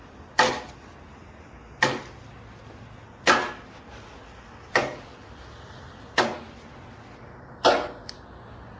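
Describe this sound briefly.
Japanese hewing axe (masakari) chopping down the side of a round pine log to shave it flat.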